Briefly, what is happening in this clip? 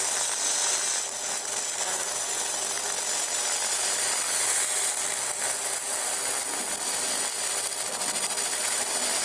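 Fiber laser marking machine deep-engraving a metal buckle: a steady crackling hiss as the pulsed beam ablates the metal, with a low hum underneath.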